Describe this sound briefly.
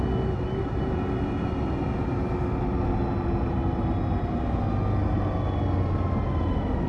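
Neoplan N4426/3 Centroliner bus's Mercedes OM 501 LA V6 diesel and Voith Diwa 864.3E automatic gearbox running under way, heard close up at the gearbox hatch inside the bus.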